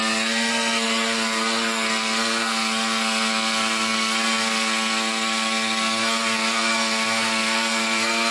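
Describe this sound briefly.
The ducted-fan propulsion of a V-Bat 3.0 RC tail-sitter drone buzzing steadily as it hovers. Its pitch wavers slightly now and then as it holds position in gusty wind.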